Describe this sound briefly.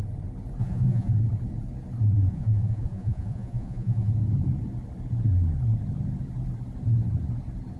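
Rhonchi: low-pitched, snoring, rattle-like lung sounds that swell and fade again and again with the breathing. They are a sign of secretions in the bronchi, and usually clear after coughing.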